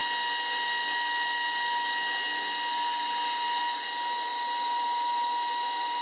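A woodworking machine running steadily, with a high whine over a hiss. It fades out at the very end.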